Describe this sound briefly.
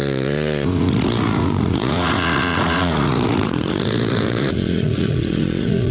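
Two MRF 140 pitbikes' small four-stroke single-cylinder engines revving and accelerating hard in repeated standing starts, the engine note rising and falling over and over, with abrupt cuts between takes.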